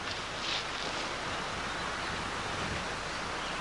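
Steady low hiss of outdoor ambience, with no distinct event standing out.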